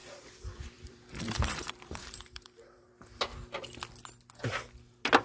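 Metallic clicks, rattles and knocks of a 2002 Pontiac Firebird's hood safety latch being felt for and worked by hand under the hood's front edge, with the sharpest knock near the end.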